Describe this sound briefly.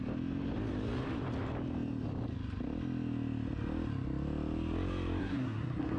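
Honda CRF250F dirt bike's single-cylinder four-stroke engine being ridden hard, its revs rising and falling over and over with the throttle.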